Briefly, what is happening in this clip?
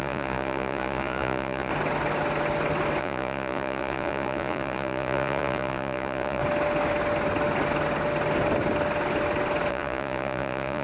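A vehicle engine idling steadily.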